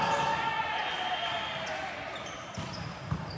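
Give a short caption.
Volleyball play in a large gym hall: the ball is struck and hits the floor again and again, with players' shouts and calls and crowd voices from several courts.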